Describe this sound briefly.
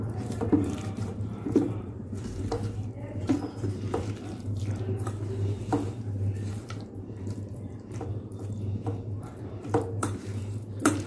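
Hand squeezing and turning marinated chicken pieces in a thick, wet spice marinade in a steel bowl: irregular squelching with scattered small clicks, over a steady low hum.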